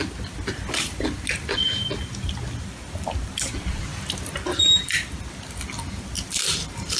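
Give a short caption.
Close-miked chewing and biting of Doritos nachos, with crunching tortilla chips making many short, irregular crackles.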